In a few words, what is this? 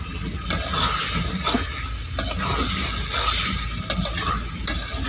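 frying pan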